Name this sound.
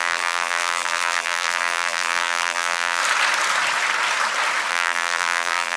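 audience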